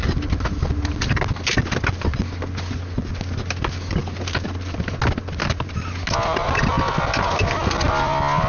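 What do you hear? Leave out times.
Irregular knocks, taps and clicks of hand work at a bathroom vanity as wooden trim notched around the sink is worked loose and the under-sink plumbing is handled.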